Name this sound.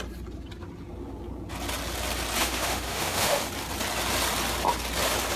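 packaging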